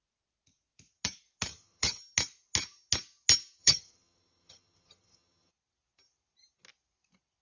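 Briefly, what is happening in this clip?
Hatchet chopping wood.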